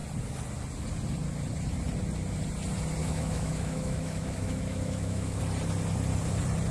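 Engine of a small homemade wooden-hulled speedboat running at speed across open water, over a steady hiss, growing gradually louder as the boat comes closer.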